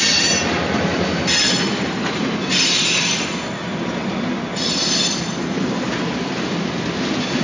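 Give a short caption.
Freight train rolling past, mostly tank cars and covered hoppers: steel wheels squeal high and repeatedly over the rumble of the cars.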